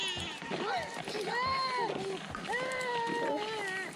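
Young children's high-pitched voices calling and chattering, with several long drawn-out calls.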